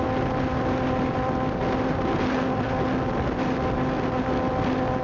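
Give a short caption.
Electric motor and spinning propeller of a HobbyZone Radian RC glider, heard close up from onboard, with a steady whine over wind rushing past the microphone.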